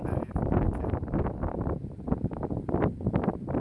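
Wind buffeting the microphone in uneven gusts, a loud rumbling noise.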